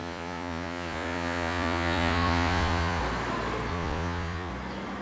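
A motor vehicle driving past: road and engine noise that swells to a peak about halfway through and then fades away.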